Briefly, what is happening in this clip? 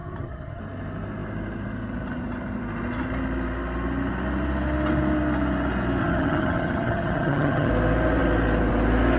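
Compact track loader's diesel engine running under load, its pitch rising and falling as it works.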